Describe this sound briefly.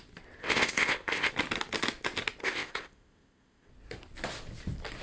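Bag of ferret treats or food being shaken, a crinkling rattle in two bouts with a short pause between.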